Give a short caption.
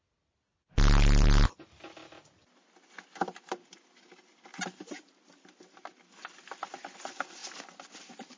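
Clothes rustling, footsteps and small knocks and scrapes as someone moves about a small bedroom, getting dressed and gathering things close to the microphone.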